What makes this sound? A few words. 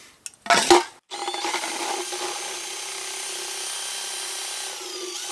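drill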